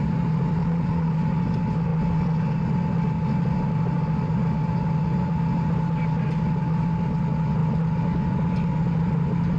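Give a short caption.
Pit furnace for melting brass running under forced draught: its air blower gives a loud, steady drone with an even hum and a fixed higher tone. A few short clicks sound over it.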